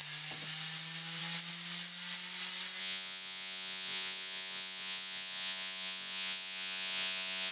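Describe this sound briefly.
Wolfgang model steam turbine spinning up on steam.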